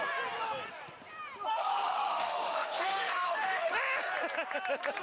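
Football crowd on the terraces shouting and yelling, many voices at once. There is a brief lull about one and a half seconds in, then the shouting picks up again.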